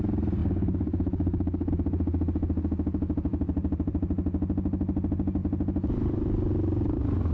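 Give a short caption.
Kawasaki KLR 650's single-cylinder four-stroke engine running, loud and close to the microphone, while the bike is ridden. Its note rises and falls a few times as the throttle opens and closes.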